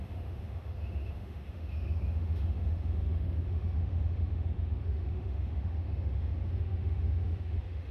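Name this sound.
train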